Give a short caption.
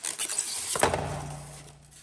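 Stainless steel hotpot and its glass lid handled and set down: scattered knocks and clinks of metal and glass, some with a short ring, between stretches of rustling.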